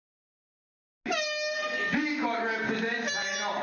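Silence, then a sudden loud start about a second in: a dancehall sound-system air-horn effect and a man's voice shouting over the club PA.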